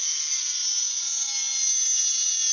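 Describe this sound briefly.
Corded Ridgid angle grinder with a cut-off wheel notching a metal bar held in a vise: a loud, continuous grinding hiss over the motor's whine, which sags and recovers as the wheel bites into the metal. The loudness drops briefly several times as the wheel is eased off and put back to the cut.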